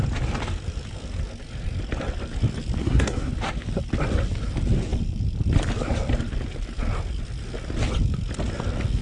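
Mountain bike riding down a rough forest singletrack: the tyres roll over dirt and roots, and the bike gives frequent irregular knocks and rattles over a steady low rumble.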